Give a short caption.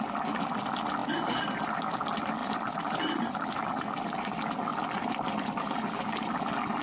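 Thick meat curry boiling hard in an aluminium pot, a steady bubbling.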